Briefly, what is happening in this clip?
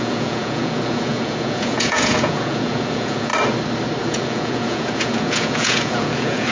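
Scattered light metallic clicks and knocks from handling the bolts and bracket of a wall-mounted laser.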